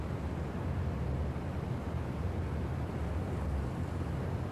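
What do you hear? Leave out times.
Steady, loud machine noise.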